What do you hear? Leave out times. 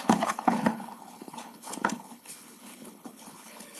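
Handling noise from wiring work: hands working wires into a small plastic terminal connector block.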